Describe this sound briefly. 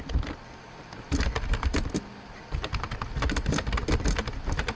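Typing on a computer keyboard.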